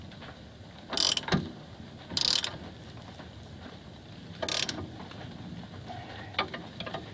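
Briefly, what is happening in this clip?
Ratchet wrench clicking in about five short bursts as it is swung back between strokes, cranking the nut on a threaded-rod press that draws a wheel hub into a new rear wheel bearing.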